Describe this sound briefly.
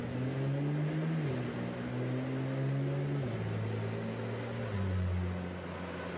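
Stage 2 tuned Porsche 911 (992) Carrera S 3.0 twin-turbo flat-six with an Akrapovic exhaust and its petrol particulate filter deleted, running on a chassis dyno.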